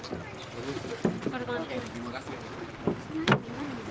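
People's voices talking over a few knocks of feet and gear on the wooden deck planks of a boat as people climb aboard. The loudest is one sharp knock about three and a half seconds in.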